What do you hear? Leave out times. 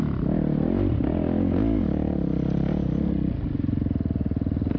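Yamaha YZ450F dirt bike's single-cylinder four-stroke engine running under load.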